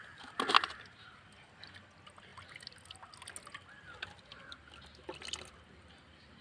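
Water sloshing in a plastic bucket as cut plastic-bottle fish traps are moved about in it, with a loud sharp clatter about half a second in and scattered light clicks of the plastic bottles.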